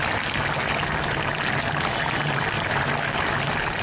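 A large pot of fish and cauliflower curry bubbling at a boil, a steady, dense patter of small pops and gurgles.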